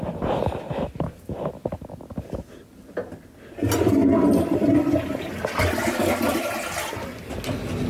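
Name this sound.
toilet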